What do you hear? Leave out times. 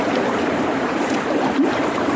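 River water flowing steadily.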